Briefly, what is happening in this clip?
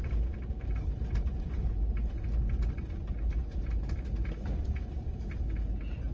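Steady low rumble of a vehicle driving slowly, with a faint even engine hum and small knocks and rattles.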